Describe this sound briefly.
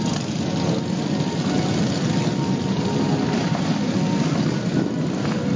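A large group of motorcycles, mostly cruisers and touring bikes, running together at idle and low speed as they move off in a slow line. It is a steady, dense engine drone.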